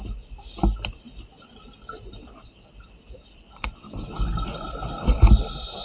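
Underwater scuba breathing sounds, sped up: the hiss and rumble of a regulator with bubbles, swelling to a long noisy exhalation a little past the middle, with scattered low thumps and a few sharp clicks.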